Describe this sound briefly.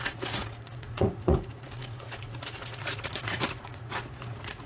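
Clear plastic parts bag crinkling and rustling as it is handled and opened.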